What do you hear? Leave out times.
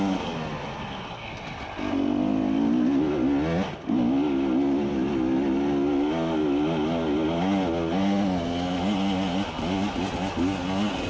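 Husqvarna TE300i two-stroke dirt bike engine revving up and down under constantly changing throttle while being ridden.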